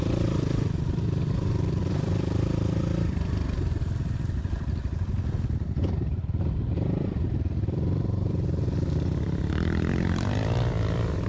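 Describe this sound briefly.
A motor vehicle's engine running continuously, its note shifting up and down in pitch several times as the throttle changes.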